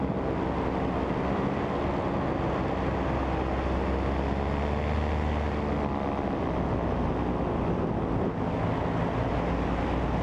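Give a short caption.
Nitro 200 paramotor engine and propeller running steadily in flight, the pitch wavering slightly up and down as the throttle shifts.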